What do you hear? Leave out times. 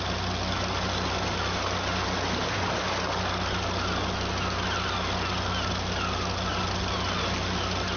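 Outdoor city ambience: a steady low hum of distant traffic under an even haze of noise, with faint high chirps scattered through it.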